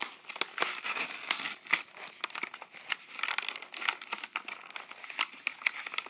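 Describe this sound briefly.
Clear plastic blister package and cardboard backing of a die-cast toy car being opened by hand: crinkling and crackling of the plastic, coming on and off in bursts.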